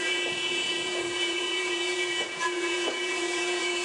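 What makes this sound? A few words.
steam whistle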